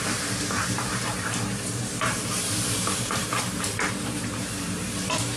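Mashed aubergine sizzling in olive oil in a frying pan as a wooden spatula stirs and scrapes through it, with a few sharp taps of the spatula on the pan. The sizzle is the purée's excess water cooking off as it is dried out.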